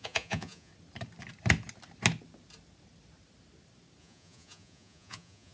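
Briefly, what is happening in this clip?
A quick run of sharp plastic clicks and knocks as an Ambi Pur 3volution plug-in air freshener is pushed into a wall socket and pressed into place.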